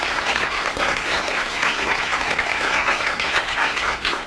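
Audience applauding: many hands clapping steadily in a dense patter.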